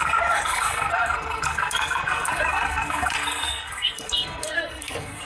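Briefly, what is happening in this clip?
Workshop sounds around a car's engine bay.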